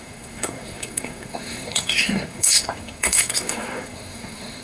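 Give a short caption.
A metal spoon clinking and scraping against a ceramic bowl while eating, in short scattered bursts with quiet gaps between.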